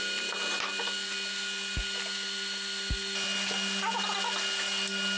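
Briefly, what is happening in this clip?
Lengths of steel rebar being handled on a plywood workbench: scraping and clinking, with a few knocks against the wood.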